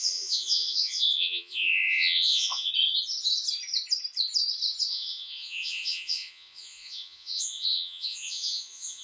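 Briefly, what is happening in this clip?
A chorus of several songbirds singing at once, dense overlapping high chirps and trills with hardly a pause.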